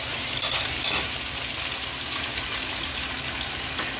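Boneless, skinless chicken pieces sizzling steadily as they sear in a hot skillet, with two sharp knocks about half a second in.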